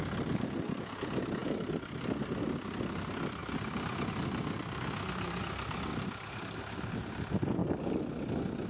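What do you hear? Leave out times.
Ford Major tractor engine running steadily and evenly under load while pulling a plough.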